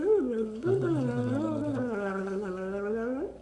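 Human voices holding a long, wavering, hummed or sung sound, a suspense-style vocalizing with no words. A lower second voice joins for about a second, and the sound stops about three and a half seconds in.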